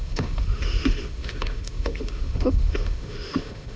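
Low rumble of wind on the microphone, with a few faint clicks and knocks of handling.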